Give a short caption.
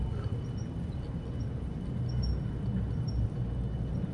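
Bicycle rolling along a concrete alley: a steady rumble of tyres and wind on the handlebar-mounted microphone.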